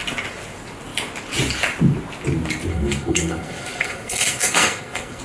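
Kitchen shears snipping through a cooked king crab leg shell: a series of crisp cracks and clicks, the loudest pair about four and a half seconds in.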